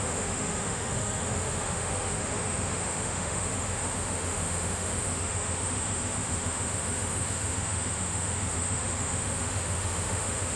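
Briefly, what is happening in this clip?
A steady, high insect chorus over the low, even running of a diesel locomotive engine, the Cuyahoga Valley Scenic Railroad's FPA-4 No. 6777.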